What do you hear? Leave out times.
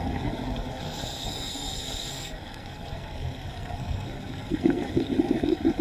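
Scuba diver breathing through a regulator underwater.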